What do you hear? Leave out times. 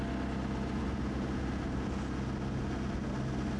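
Dive boat's engine running steadily at a low, even pitch, heard from on deck.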